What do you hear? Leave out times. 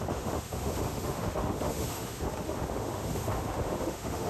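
Wind buffeting the microphone in uneven gusts, with the wash of waves underneath.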